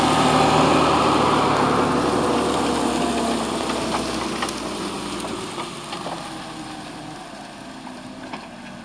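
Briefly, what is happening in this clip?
Fendt tractor pulling a Kaweco slurry tanker with a trailed incorporation implement, its diesel engine running under load as it drives past.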